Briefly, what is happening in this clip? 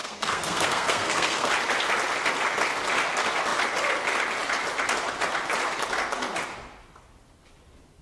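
The last chord of a grand piano dies away.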